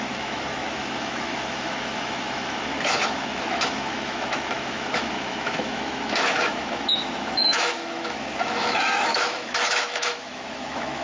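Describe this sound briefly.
Kubota KX71-3 mini excavator's diesel engine running steadily while its steel bucket digs in a rocky trench.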